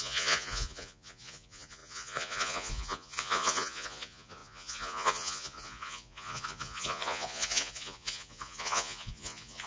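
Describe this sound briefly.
Yellow floam, small foam beads held in clear slime, crackling under fingers as it is pressed in its pot, scooped out and stretched: a dense run of small crackles and pops, with a couple of brief pauses.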